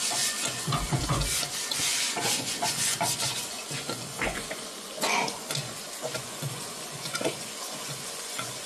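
A scrub sponge rubbing across a stovetop griddle to wipe up a spill, in short irregular strokes with a few light knocks, and one sharper click about five seconds in.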